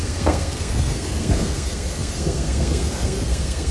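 Steady low rumble of outdoor ambience, with faint indistinct sounds above it.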